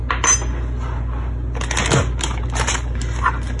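Metal measuring spoon clinking against a small ceramic bowl as seasoning is tapped off: two sharp clinks about half a second in, then a run of lighter clicks and taps a second later, over a steady low hum.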